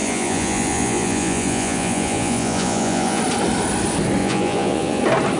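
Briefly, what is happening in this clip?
Jet aircraft running on the apron.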